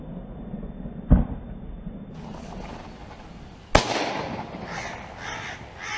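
Two shotgun shots from a double-barrelled shotgun, about two and a half seconds apart, the second one louder. After the second shot, crows caw several times.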